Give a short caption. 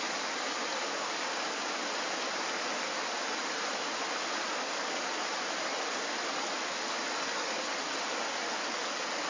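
Mountain stream rushing over rocks in a small rapid: a steady, even rush of white water with no change in level.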